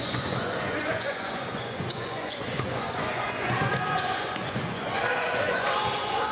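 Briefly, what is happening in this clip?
Live basketball game in a gym: sneakers squeaking on the hardwood court, the ball bouncing, and spectators and coaches calling out throughout.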